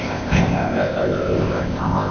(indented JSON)
{
  "title": "Agios Nikolaos, Corfu, Greece - Agiou Nikolaou Square - Πλατεία Αγίου Νικολάου (Σκαλινάδα του Άγιου Σπυρίδωνα)",
  "date": "2019-04-16 14:04:00",
  "description": "People chatting, eating and passing by.",
  "latitude": "39.63",
  "longitude": "19.92",
  "altitude": "23",
  "timezone": "Europe/Athens"
}